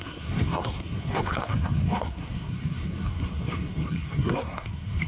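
Macaques moving over leaf litter and eating yellow fruit: a string of short clicks, rustles and brief animal sounds, busiest from about a half to two and a half seconds in, over a steady low rumble.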